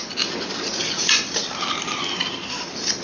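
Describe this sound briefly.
PTFE plumbing tape being pulled off its roll and wound onto the threaded tail of a chrome radiator valve: quiet, irregular crackles and small clicks of the tape and the metal fitting being handled.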